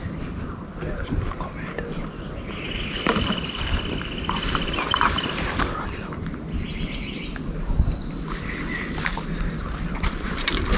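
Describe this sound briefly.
Insects calling in a steady, high-pitched drone from the surrounding bush.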